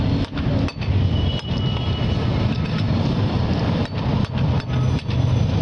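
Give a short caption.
A large carp's head and bones being cut on a boti, a curved blade fixed upright on a base: a dozen or so sharp knocks and cracks at irregular intervals. A steady hum of street traffic runs underneath.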